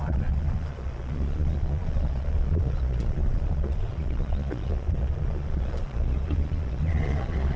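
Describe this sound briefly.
Wind rumbling on the microphone over choppy water around a small boat, with a steady low hum underneath.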